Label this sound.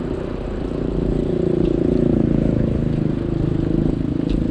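wind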